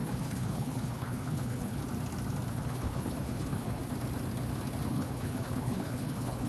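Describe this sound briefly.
Combine harvester's engine and threshing machinery running steadily while cutting wheat: a constant low drone.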